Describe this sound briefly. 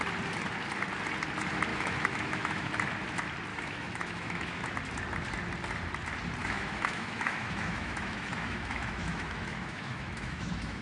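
Audience applauding.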